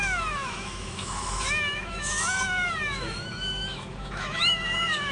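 Newborn puppies crying: several high, mewing cries that rise and fall, each up to about a second long.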